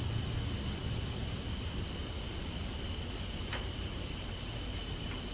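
Crickets chirping faintly, a steady high trill pulsing about three times a second.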